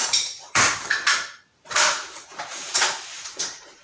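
Tools and loose objects being handled and moved about in a search for wire clippers: a quick run of about six sharp clatters and knocks with scraping and rustling between them.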